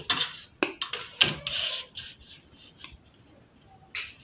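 Plastic adjustable set square and T-square being slid and knocked into place on paper over a wooden drawing board: a quick run of clicks and scrapes in the first two seconds, then a short scrape about four seconds in.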